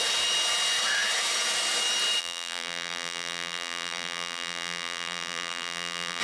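Milwaukee cordless leaf blower running at full speed, a loud steady rush of air with a high motor whine, as it blows dust backwards out of a laser water chiller's intake filter.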